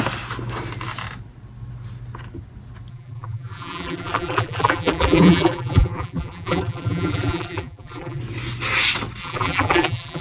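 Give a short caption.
Paperback coloring book being opened and its pages turned by hand: paper rustling and scraping in three bouts, with a steady low hum underneath.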